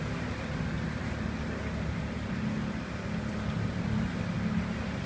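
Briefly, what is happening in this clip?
Boat engine running steadily, a low drone, with wind and water noise over it.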